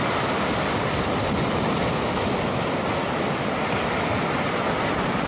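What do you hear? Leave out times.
Ocean surf.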